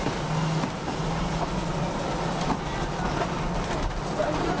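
Victorian electric tramcar running along its track: an even rumble of the wheels on the rails with a steady low hum that drops out briefly now and then.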